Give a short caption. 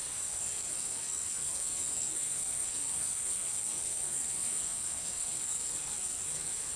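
Steady high-pitched insect chorus, a continuous buzzing drone.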